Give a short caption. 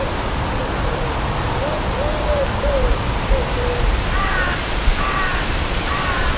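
Outdoor birdsong.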